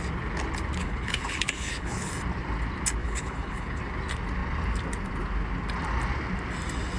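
A few sharp cracks and crunches of swimming-crab shell being pulled apart and chewed, over a steady low rumble.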